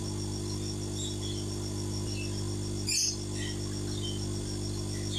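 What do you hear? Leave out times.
Steady low electrical hum of aquarium equipment.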